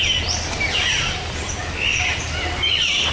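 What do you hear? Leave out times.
Alexandrine parakeets calling.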